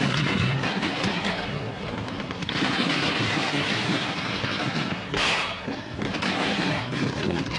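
Battle noise of assault guns firing and shells exploding: a dense, continuous rumble crowded with cracks and shots, with one sharper crack a little past the middle.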